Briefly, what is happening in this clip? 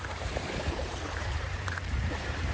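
Small waves washing onto a pebble beach and a dog splashing through the shallows, with wind rumbling steadily on the microphone.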